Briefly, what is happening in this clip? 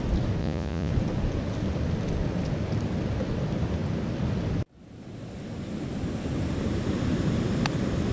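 Mountain torrent water rushing over rocks, a steady noise.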